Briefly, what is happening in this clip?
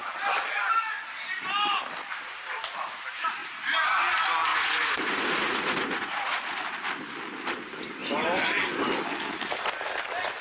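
Men's shouts carrying across an outdoor football pitch during play.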